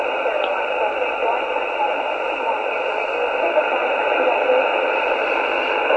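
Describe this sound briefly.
Shortwave receiver's SSB audio between transmissions: a steady hiss of HF band noise, cut off by the receiver's audio passband top and bottom.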